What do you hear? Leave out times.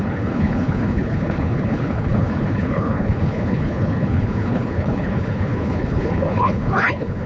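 Elbow River rapids: fast white water running over rock, a steady, unbroken rush.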